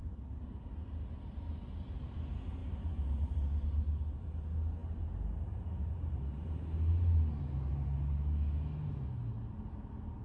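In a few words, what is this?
bus engine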